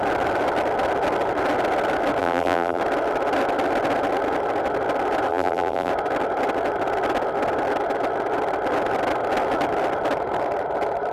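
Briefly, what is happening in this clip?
Motorcycle engine running on the move, heard under steady wind and road noise.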